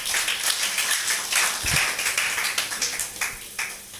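Congregation applauding, many hands clapping at once, dying away over about three and a half seconds.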